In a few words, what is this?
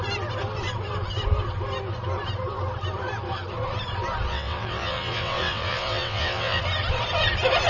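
seabird colony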